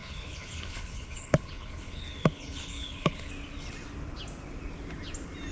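Outdoor ambience: small birds chirping over a low, steady wind rumble on the microphone, with three sharp clicks about a second apart.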